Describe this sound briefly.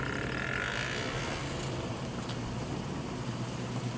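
Muscle car V8 engines running steadily.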